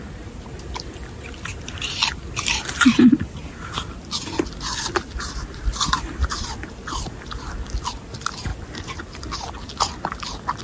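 Crunchy chewing of a fresh apple: irregular small crunches, with the loudest ones about three seconds in.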